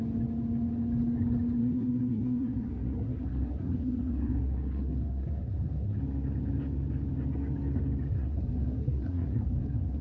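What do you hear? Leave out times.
Car engine and road noise heard from inside a moving car: a steady low rumble, with a faint engine whine that glides up in pitch several times as the car gathers speed.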